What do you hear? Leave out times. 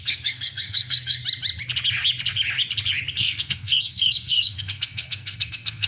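Chinese hwamei singing a loud, continuous run of rapid, varied warbled phrases.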